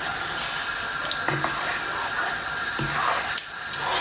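Wooden spatula stirring chicken in a thick yogurt-and-spice sauce in a nonstick pan on a low flame, with a few light knocks against the pan over a steady hiss.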